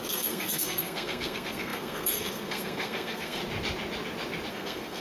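Dog panting rapidly and steadily, out of breath during rough play with another dog.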